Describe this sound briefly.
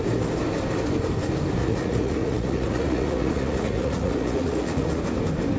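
Rail bike rolling along a steel track: its wheels make a steady low rumble, with faint scattered clicks.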